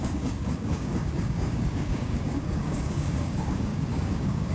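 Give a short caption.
Freight train of tank cars, covered hoppers, boxcars and open-top hoppers passing at close range: a steady rumble and clatter of steel wheels on the rails, with no letup.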